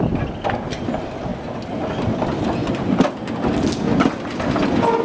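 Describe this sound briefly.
Vintage electric tram running along the track, its steel wheels clicking and clanking over rail joints and points, with a rumble underneath.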